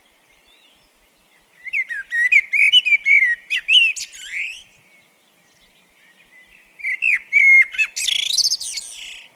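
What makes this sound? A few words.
bird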